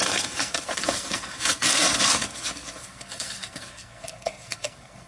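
Fast-food packaging around a Chicken Big Mac being handled and opened: crackling and rustling, with one sharp louder snap about one and a half seconds in, then fainter small ticks.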